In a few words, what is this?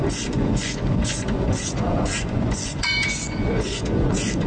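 ratchet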